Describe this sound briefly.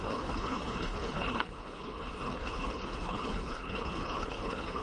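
Steady rush of wind and road noise from riding a Specialized Tarmac Sport road bike at speed.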